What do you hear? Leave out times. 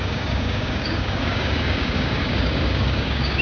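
Road traffic: vehicle engines running and passing at low speed, a steady low hum.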